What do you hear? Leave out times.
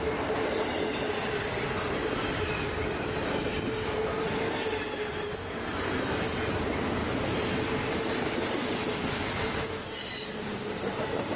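Double-stack intermodal container well cars of a long freight train rolling past at speed: a steady, loud rumble and clatter of steel wheels on rail, with a constant droning tone and a few short high-pitched wheel squeals.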